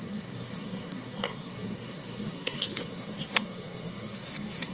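A scattering of short, sharp clicks and taps as a Buck 692 fixed-blade knife is handled against and slid toward its homemade Kydex sheath, over a steady low background hum.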